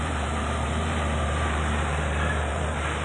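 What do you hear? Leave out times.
Diesel engine of a FAW heavy tractor unit pulling a laden semi-trailer, driving slowly past.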